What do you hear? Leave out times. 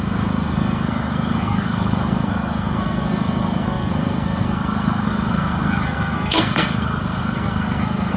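Compound bow shot: a sharp crack as the string is released.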